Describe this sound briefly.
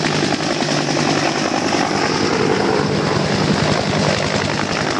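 Bell AH-1 Cobra attack helicopters running.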